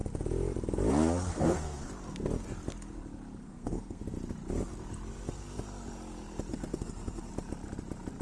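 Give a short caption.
Trials motorcycle engine running at low revs with repeated throttle blips, its pitch rising and falling several times.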